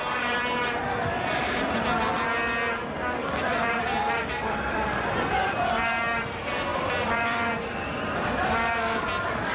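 Stadium crowd blowing vuvuzelas: several plastic horns sound at once as a steady, wavering drone over crowd noise.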